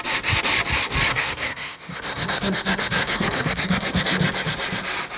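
Abrasive paper rubbed by hand along the live edge of a sycamore plank: faint, quick back-and-forth scratchy strokes, several a second, taking off loose material and keying the wood so resin bonds to it.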